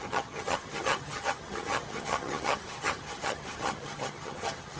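A curved hand pruning saw cuts through a branch in steady back-and-forth strokes, about three a second. The strokes stop shortly before the end.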